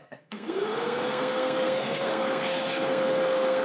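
Karcher WD3 wet-and-dry vacuum cleaner switched on about half a second in. Its motor rises in pitch as it spins up, then runs steadily at full suction.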